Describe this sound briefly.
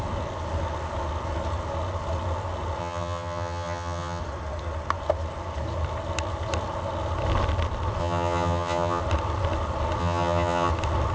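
Wind rumbling on the microphone of a camera carried on a moving road bike, with steady road noise underneath.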